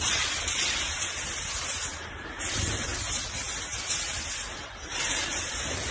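Aerosol spray paint can hissing in long bursts as lines are sprayed onto a wall, with two short breaks between strokes.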